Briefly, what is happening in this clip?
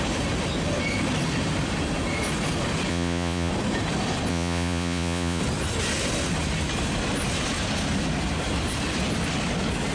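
Freight cars of a mixed train (tank cars, covered hoppers, boxcars) rolling past close by: a steady, loud rumble of steel wheels on the rails with wheel clatter over the rail joints.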